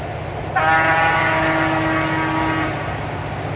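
Horn of an approaching GM-engined CFR class 65 diesel locomotive, sounding one steady blast of about two seconds with several notes together about half a second in, over a steady low rumble.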